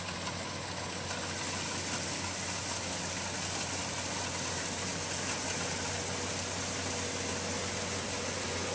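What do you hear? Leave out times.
Kubota DC-95GM crawler combine harvester running steadily while cutting rice, its engine and machinery making a continuous drone.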